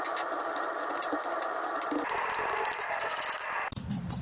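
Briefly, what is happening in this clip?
Rapid light clicking and tapping of a knife on a plastic cutting board.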